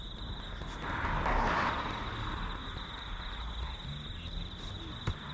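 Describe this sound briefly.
A steady, high insect chorus drones throughout.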